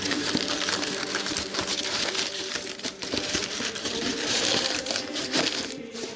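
Cardboard shipping box being torn open by hand: continuous ripping and crinkling of the cardboard, dense with small cracks, easing off near the end.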